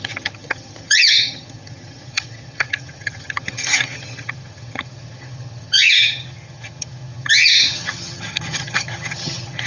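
A small pet parrot giving three loud, harsh calls: about a second in, at around six seconds and at around seven and a half seconds, with scattered light clicks in between.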